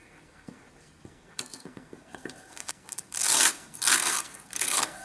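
A fabric blood pressure cuff being wrapped around an upper arm, its hook-and-loop fastener rasping in a series of short scratchy bursts. The three loudest come in the second half.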